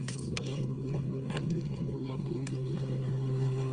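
A steady, low engine hum from a running vehicle, with a few light, sharp clicks of loose stones.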